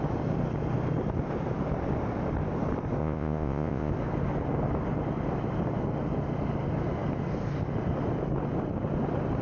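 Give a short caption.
Wind rushing over a phone's microphone on a moving motorcycle, a steady dense noise with a low engine hum underneath.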